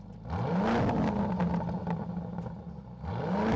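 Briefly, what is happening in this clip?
Lamborghini Urus's twin-turbo V8 through a Fi Exhaust valvetronic cat-back.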